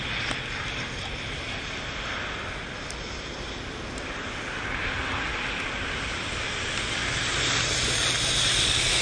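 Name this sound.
wind and train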